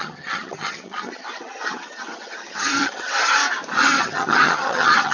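Backyard ducks and chickens calling in their pen: repeated quacking with clucking, growing louder and busier from about two and a half seconds in.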